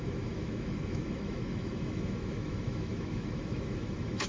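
A crossbow fired once about four seconds in: a short, sharp snap as the string is released, over a steady low rumble.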